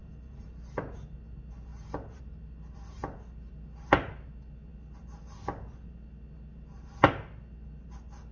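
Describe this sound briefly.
Large kitchen knife slicing through fresh ginger root onto a wooden cutting board.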